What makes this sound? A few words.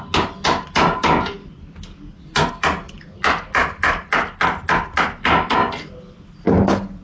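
muzzleloader loading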